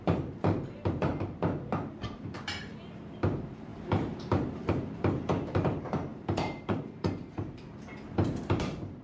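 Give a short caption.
Butcher's cleaver chopping mutton on a chopping block.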